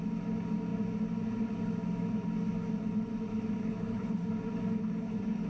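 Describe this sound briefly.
MasterCraft NXT wake boat's inboard engine running steadily at surf speed, with a constant drone and the churning wash of its wake.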